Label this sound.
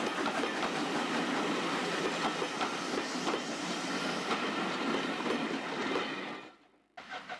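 steam locomotive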